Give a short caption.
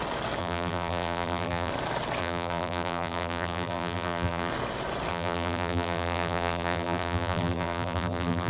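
Skillet of shrimp, turkey sausage and boiled eggs simmering in sauce on the stove: a steady bubbling sizzle with small scattered pops.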